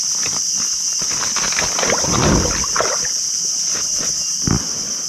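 Small-boat paddling noise from an inflatable boat: light knocks and water sounds, with a louder rush about halfway through and a single thump near the end. A steady high insect drone runs underneath.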